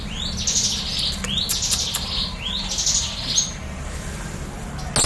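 Crested jay (cililin) calling: short rising chirps about once a second, then about five seconds in a loud, fast, dry rattle starts.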